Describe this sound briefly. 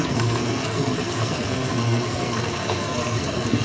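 Steady watery hiss and bubbling of pots cooking on a lit gas stove: pasta boiling and spaghetti sauce simmering.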